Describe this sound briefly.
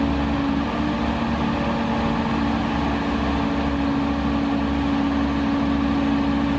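Sandvik DX680 crawler drill rig's Caterpillar C7 diesel engine running steadily as the rig travels on its tracks.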